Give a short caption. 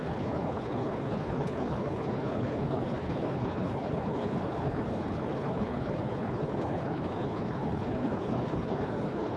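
Steady rush of airflow and engine noise heard inside an Airbus A321's cockpit on final approach.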